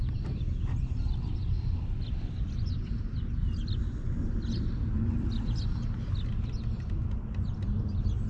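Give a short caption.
Small birds chirping repeatedly over a steady low rumble.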